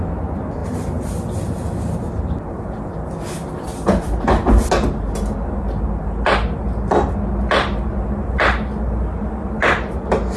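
Kitchen knife slicing a banana and striking a wooden cutting board: a run of sharp knocks about half a second to a second apart, starting about three and a half seconds in and stopping near the end, over a steady low background hum.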